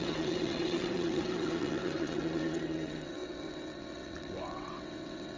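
Espresso machine's vibratory pump humming steadily as it pushes water through the coffee in the portafilter to pull a shot. The hum turns quieter about three seconds in and runs on as the espresso starts to drip.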